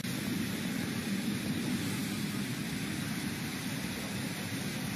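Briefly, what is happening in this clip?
Steady loud noise of a heavy tropical downpour, with a deep rumble under the hiss of the rain.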